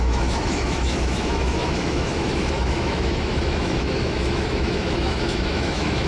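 Casino ambience on a cruise ship: a steady low rumble and hum under a haze of background noise, with faint chimes and voices.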